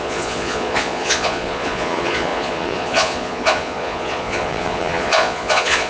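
Scattered light clicks and taps from a newly hatched quail chick stirring among eggshells, the loudest about five seconds in. Under them runs the steady hum of the homemade incubator's fan.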